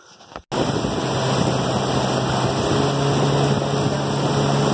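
Small boat's outboard motor running steadily under way, a steady low engine hum over a rush of wind and water noise; it starts suddenly just under a second in.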